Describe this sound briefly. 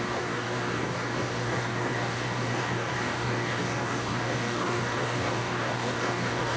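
Washing machine running.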